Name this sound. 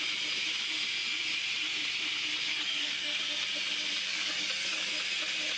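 sawmill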